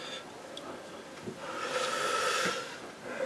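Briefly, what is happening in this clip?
A person breathing heavily through the nose close to the microphone, several long breaths, some with a faint whistle.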